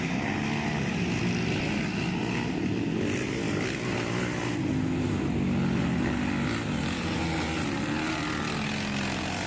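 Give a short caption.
ATV (quad) engines racing on a dirt track, running continuously with their pitch rising and falling again and again as they accelerate and back off.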